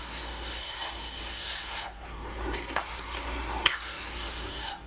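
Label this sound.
juicer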